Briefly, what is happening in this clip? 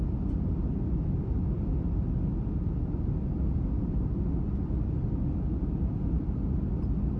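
Airbus A321 cabin noise: a steady, loud rumble of jet engines and airflow, even throughout.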